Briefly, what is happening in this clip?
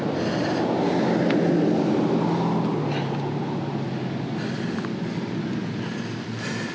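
A motor vehicle driving past.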